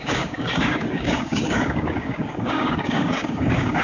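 Bare feet shuffling and scuffing on gym mats as two grapplers hand-fight standing and drive into a takedown, with a few soft knocks from footfalls and bodies colliding.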